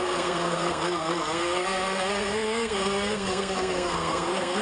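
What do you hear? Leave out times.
On-board sound of a KZ2 shifter kart's 125 cc two-stroke engine, its revs climbing and dropping again and again as the kart goes round the circuit.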